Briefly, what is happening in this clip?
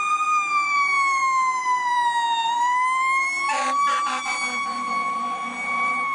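Fire truck sirens.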